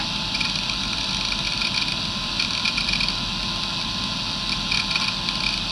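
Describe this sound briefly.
Areal MD2085 85 MB 2.5-inch hard drive with glass platters spinning with a steady high whine, its heads making soft, irregular seek clicks as it reads data while Windows 95 boots.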